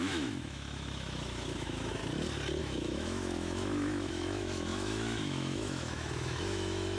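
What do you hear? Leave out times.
Enduro motorcycle engine revving up and down as the bike is ridden hard off-road.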